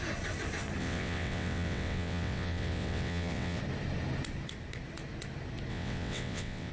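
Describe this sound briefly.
Metal parts and tools being handled: a string of sharp metallic clicks.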